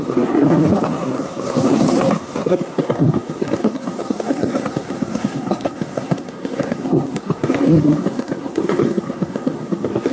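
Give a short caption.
Skateboard wheels rolling on pavement.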